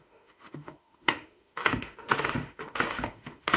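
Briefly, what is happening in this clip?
Kitchen knife slicing a red onion on a wooden chopping board.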